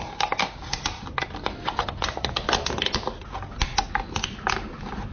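Irregular sharp clicks and light knocks of a funnel being handled and fitted into a motorcycle's radiator filler neck, ready for coolant to be poured.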